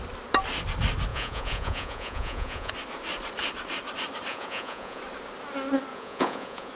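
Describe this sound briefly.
Honey bees buzzing around an opened hive, with short buzzes of single bees flying close by. Early on come loud low knocks from handling the hive parts.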